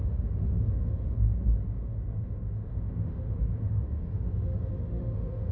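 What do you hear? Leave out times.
Car driving, heard from inside the cabin: a steady low rumble of engine and tyres on the road.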